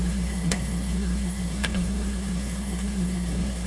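Two sharp clicks about a second apart, over a steady low electrical hum.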